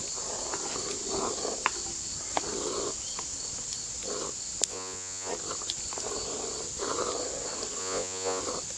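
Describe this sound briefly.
Wooden spoon stirring and scraping through potatoes and vegetables mixed into hot water in a cast iron Dutch oven, with irregular sloshing and occasional sharp knocks against the pot. A steady high chorus of insects runs underneath.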